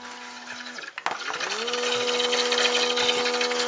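Small portable smoke machine's electric air pump: its low hum cuts out with a click about a second in, then it spins up to a steady, higher hum under a hiss of air that grows louder as it pumps into the sealed headlight housing.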